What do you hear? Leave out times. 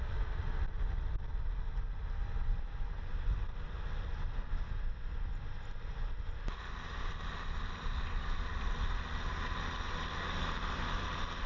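Kubota M6040SU tractor's diesel engine running steadily under load while it pulls a disc plough through dry soil.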